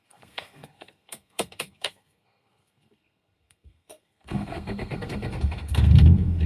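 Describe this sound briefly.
Keys clicking in the ignition of a 1990 Honda Civic.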